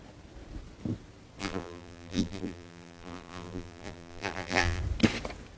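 Close-miked eating by hand: a string of short, wet clicks and smacks from chewing and from fingers working rice and boiled vegetables on the plate, coming thicker about five seconds in.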